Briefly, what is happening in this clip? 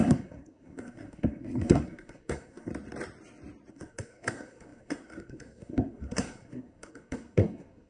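Plastic clicking and clacking of a GAN Megaminx puzzle being turned quickly with one hand. The turns come in uneven runs of rapid taps, with short pauses between them.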